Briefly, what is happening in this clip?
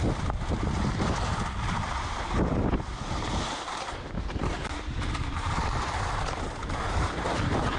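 Wind buffeting the microphone over the hiss and scrape of skis sliding on spring snow during a fast downhill run, rising and falling in gusts.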